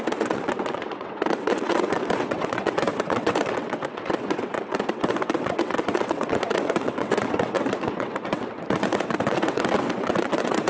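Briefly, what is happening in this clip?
Aerial fireworks display: many shells bursting with crackling stars, a dense run of rapid, overlapping bangs and crackles with only brief lulls.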